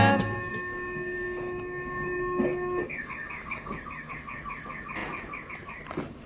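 Fire station alerting tones: a steady tone of several pitches held for a couple of seconds, then a fast warbling tone of about six or seven pulses a second that stops shortly before the end. It is the dispatch alert that sends the crew out on a call.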